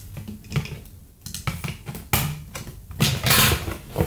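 Scissors snipping the ties that hold a plastic toy horse in its cardboard packaging tray, with scattered clicks and knocks as the toy and packaging are handled, and a longer, louder rustle a little over three seconds in.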